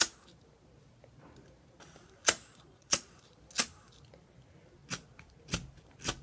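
Two disposable plastic lighters clicked in the hands: seven sharp clicks, half a second to two seconds apart.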